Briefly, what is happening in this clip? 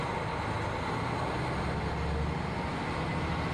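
Diesel railcar's engine idling at a station stop.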